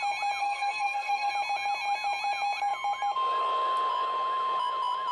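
NOAA weather radio sounding a severe thunderstorm warning alert: a rapidly pulsing beep over a warbling, rising-and-falling siren. About three seconds in, the beep gives way to a steady single-pitched tone, the warning alarm tone that comes before the spoken warning, while the warble goes on.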